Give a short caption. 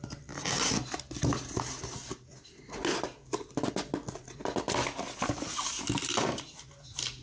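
Hands tearing off the wrapping of a small cardboard trading-card box and sliding it open: irregular rustling and crinkling of wrap and cardboard, with a few sharp taps and clicks as the box and its lid are handled.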